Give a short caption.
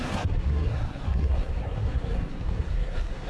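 Supercar engines running at close range amid street noise, the sound changing abruptly several times.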